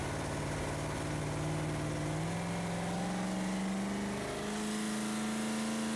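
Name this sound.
boat engine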